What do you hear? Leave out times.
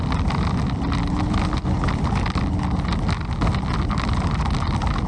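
Car interior and road noise while driving: a steady rush of engine, tyre and wind noise.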